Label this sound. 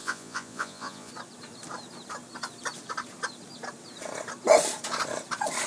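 hen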